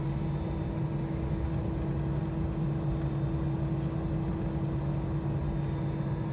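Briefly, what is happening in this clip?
Airbus A320 cabin noise while taxiing after landing: a steady drone of the idling engines and cabin air, with an even low hum.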